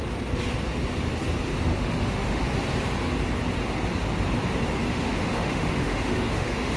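Steady city street noise, mostly the rumble of passing road traffic.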